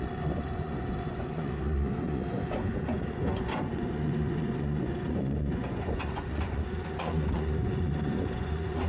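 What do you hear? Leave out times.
A Caterpillar 304C mini excavator's diesel engine running as the boom, arm and bucket are worked hydraulically.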